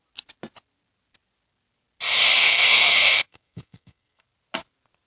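Scattered light clicks and taps from handling, with a steady hiss lasting a little over a second about two seconds in.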